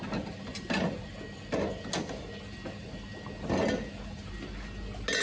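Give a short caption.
Waterjet-cut steel brackets clinking and knocking against the wet plate and table slats as they are lifted out by hand.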